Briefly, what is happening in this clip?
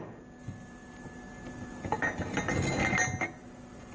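Steel tubing knocking and clinking against a steel frame and workbench as a freshly bent tube is handled: a scattering of separate metallic clanks.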